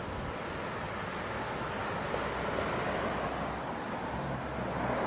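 Steady rush of street traffic and wind, with a vehicle's engine growing louder near the end.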